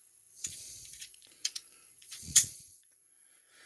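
Steel screwdriver bits and shank clicking and rattling as they are handled and fitted into the handle of a PicQuic multi-bit screwdriver: a soft rustle, two quick sharp clicks near the middle, then a louder click.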